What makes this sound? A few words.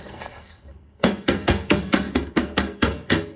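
steel pan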